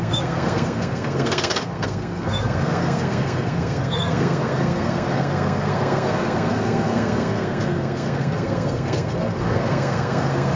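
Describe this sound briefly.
Vintage Fiat truck's diesel engine running, heard inside the cab, with its pitch dropping and picking up again as the driver double-clutches through gear and range-reducer changes.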